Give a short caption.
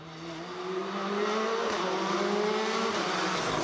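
Rally car engines at full throttle on a stage, revving up and dropping back through the gear changes, in three separate passes, one of them a Škoda Fabia rally car.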